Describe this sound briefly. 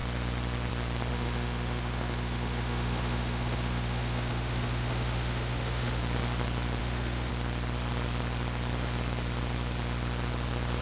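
Steady electrical mains hum under a constant hiss of static with a thin high-pitched whine, unchanging throughout: noise from a faulty recording setup rather than any sound on screen.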